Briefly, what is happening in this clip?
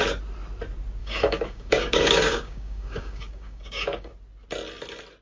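Stainless steel food bowl scraping and clattering on a wooden floor as a cat paws at it, in a string of short scrapes.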